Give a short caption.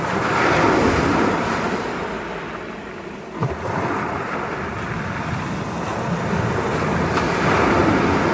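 Small sea waves breaking and washing up a shingle beach.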